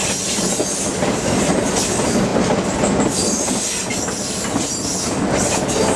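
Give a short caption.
Passenger train cars rolling along the track, heard from outside the coach: a steady, loud rattle and clatter of wheels and running gear over the rails, with brief high-pitched wheel squeals now and then.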